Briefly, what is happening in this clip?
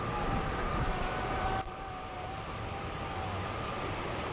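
River water rushing and splashing around a camera held at the water's surface.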